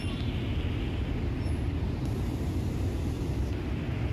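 Steady low rushing noise of floodwater running through a flooded road underpass, mixed with motorcycle engines running.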